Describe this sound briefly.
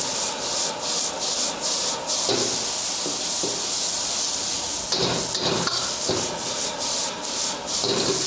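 Metal wok ladle scraping and tossing fried rice around a hot wok.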